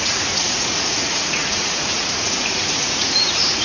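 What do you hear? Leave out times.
Steady rain falling: a dense, even hiss with small drop splats scattered through it, and a few faint low rumbles now and then.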